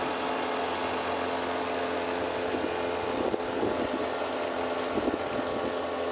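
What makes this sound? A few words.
outboard motor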